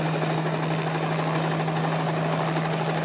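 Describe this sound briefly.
Light bubble-canopy helicopter flying low and hovering close by.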